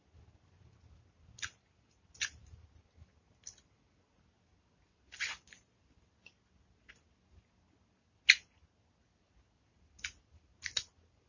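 Wet mouth sounds from sucking and chewing raw lemon slices: scattered short smacks and slurps, about eight, with quiet between them.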